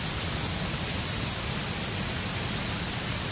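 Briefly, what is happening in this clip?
Forest ambience: a steady high-pitched insect drone, cricket or cicada, over an even hiss and a low rumble.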